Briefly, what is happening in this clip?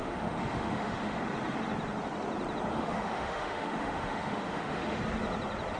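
Distant, steady drone of a Cessna 172R's four-cylinder Lycoming piston engine as the light aircraft descends on landing approach, with wind rumbling on the microphone.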